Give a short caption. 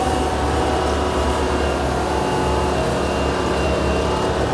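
Heavy scraper's diesel engine running steadily under load, heard from inside the cab, with a thin, steady high whine above the engine note.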